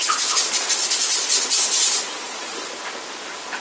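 Paintbrush scrubbed quickly back and forth over an oil-painted canvas, oiling out the surface with medium to bring sunk-in colours back; the rapid strokes stop about two seconds in.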